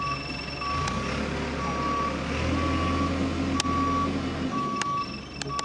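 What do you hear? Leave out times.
A telehandler's diesel engine running.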